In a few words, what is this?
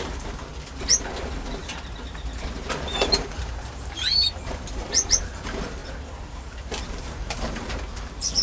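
canary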